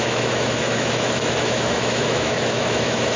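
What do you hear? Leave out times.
Brine in a plastic bucket boiling hard around two electrodes fed straight from 120-volt AC mains, an electrode boiler drawing about 20 amps: a steady bubbling, fizzing noise.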